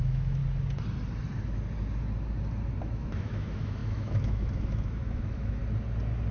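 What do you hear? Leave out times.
A car on the move: a steady, low road-and-engine rumble.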